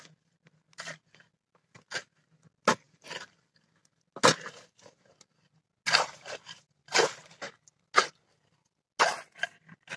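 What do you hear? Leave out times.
An ice chisel struck repeatedly into river ice, chopping it away at the edge of a hole.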